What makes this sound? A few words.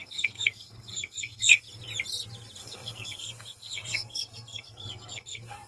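chicks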